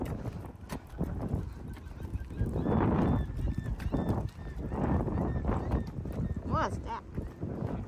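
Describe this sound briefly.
Footsteps knocking on the planks of a wooden boardwalk, with wind rumbling on the microphone.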